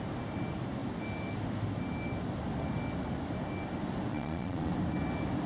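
A vehicle's reversing alarm beeping at an even pace, about once every three-quarters of a second, over a steady low rumble.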